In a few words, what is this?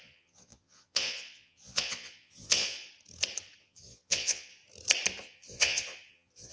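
carrot cutting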